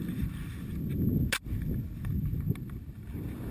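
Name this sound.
wind noise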